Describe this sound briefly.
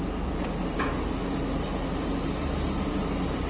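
Steady drone of idling heavy diesel engines.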